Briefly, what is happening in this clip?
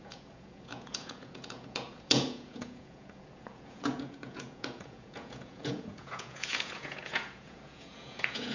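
Plastic Lego bricks clicking and snapping as pieces are pressed onto a small model and loose pieces are handled on a wooden tabletop.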